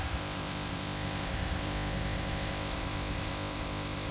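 Steady electrical mains hum with a buzz of overtones and a constant hiss underneath, picked up by the recording setup.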